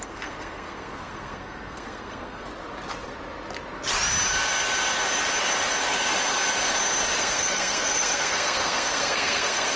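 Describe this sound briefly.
Steady background hum with scattered light clicks and taps of small tools.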